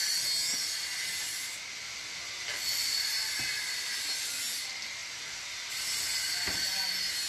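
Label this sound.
fabric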